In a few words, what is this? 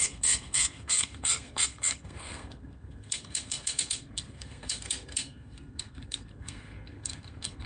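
ratchet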